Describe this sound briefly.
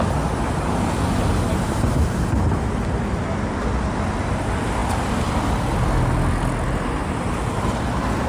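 City street traffic: vehicle engines idling and passing over a steady hum of traffic.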